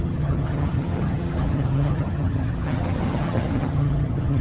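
Sailboat's engine running steadily under way: a low, even drone, with water rushing past the hull and some wind on the microphone.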